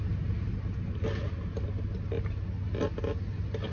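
Steady low hum inside a car's cabin, with a few short soft clicks and rustles, about three, as a drink is sipped through a straw from a paper cup.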